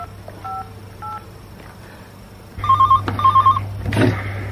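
Three faint keypad beeps as a number is dialled on a mobile phone, then a telephone rings with two short warbling trills about three seconds in, followed by a brief rustle.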